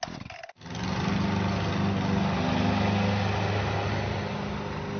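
A lawn mower's small engine running steadily, starting about half a second in after a few short broken sounds.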